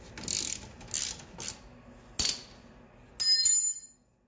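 A ratchet wrench clicks in a few short strokes as it spins a nut off the bolt holding the tie-rod uniball to the hub spindle. Near the end comes a bright metallic clink that rings briefly, the loudest sound.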